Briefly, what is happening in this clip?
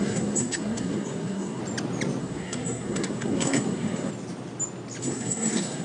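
Hummingbirds at a feeder giving short, high chirps throughout.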